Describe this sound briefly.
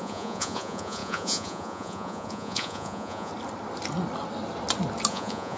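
Someone eating: quiet chewing and scattered small clicks and taps as roasted chicken and shrimp are handled with plastic-gloved fingers, over a steady low background noise.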